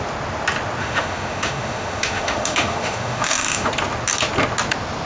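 Hand tools working the steel hardware of a folding table leg: sharp, irregular metallic clicks, with a short clattering run about three and a half seconds in, as the leg is bolted to its bracket with a socket ratchet and wrench.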